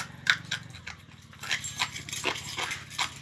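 Light-bulb glass crunching as it is chewed: a run of sharp, irregular cracks and clicks, several a second, over a low hum that fades about a second in.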